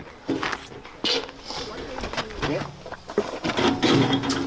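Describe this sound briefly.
Indistinct talk between workers, with scattered sharp metallic clinks and knocks as rolls of barbed wire are lifted and set onto a wire dispenser's steel spindles.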